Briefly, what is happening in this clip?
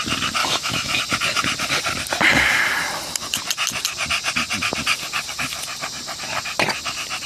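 A pocket American Bully dog panting rapidly and steadily with its mouth open and tongue out.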